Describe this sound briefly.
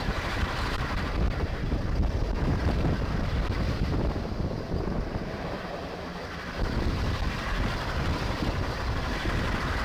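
Heavy wind buffeting the microphone held out of a moving train's window, over the running noise of the carriages on the track.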